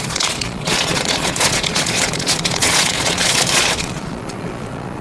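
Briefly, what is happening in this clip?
Clear plastic packaging bag crinkling in the hands as a charger and data cable are unwrapped.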